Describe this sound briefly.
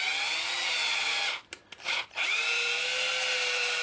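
Parkside 10.8 V cordless drill spinning a grinding arbor inside a model diesel engine's cylinder, grinding the bore to a slight taper.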